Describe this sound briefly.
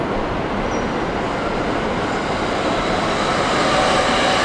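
Electric commuter trains running along the track: a steady rail rumble.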